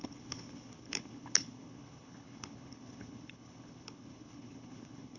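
Tabby cat licking a potato chip held in a hand: a scatter of small, sharp clicks and crackles from tongue and chip, the loudest about one and a half seconds in, over a faint steady low hum.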